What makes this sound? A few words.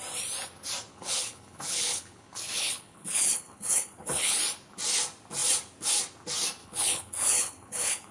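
rubbing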